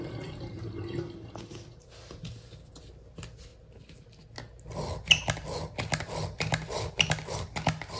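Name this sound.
soap pump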